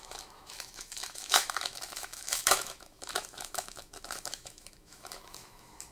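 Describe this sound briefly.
Glossy wrapper of a Donruss football card pack crinkling and crackling as it is torn open.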